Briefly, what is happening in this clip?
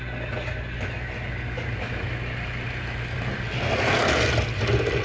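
Battery-powered Trackmaster toy train running on plastic track: a steady low hum under rattling and clattering.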